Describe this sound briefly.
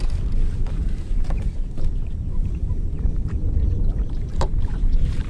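Fishing boat on open water: a steady low rumble of motor and water, with wind buffeting the microphone and a few short knocks.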